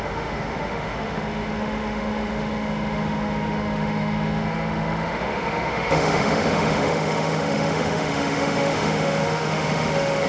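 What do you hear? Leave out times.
Heavy-duty wrecker's diesel engine running as it pulls away towing a box truck, its pitch wavering as it moves off.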